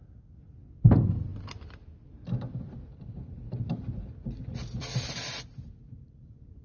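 A sharp clunk, some scattered handling knocks, then about a second of loud hissing that starts and stops abruptly: refrigerant escaping as a gauge hose is fitted to a heat pump's service port.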